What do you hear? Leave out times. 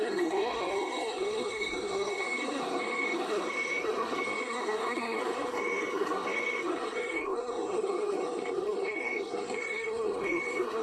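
RC articulated dump truck's sound module: a simulated diesel engine running steadily.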